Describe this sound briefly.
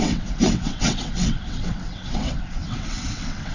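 Retaining straps of a camper van's pop-top roof being unfastened and pulled free overhead: a series of short scratchy rubbing sounds with a few sharp clicks.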